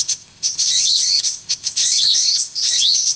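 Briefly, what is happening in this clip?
Crimson sunbird (kolibri ninja) calling as a bird-lure recording.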